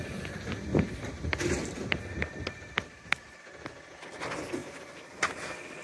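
A garbage truck idling faintly some distance down the street, with scattered light clicks and taps close by.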